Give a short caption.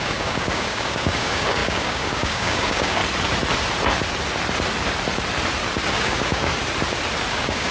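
Steady hiss with dense clicks and crackle from a worn 1930s film soundtrack.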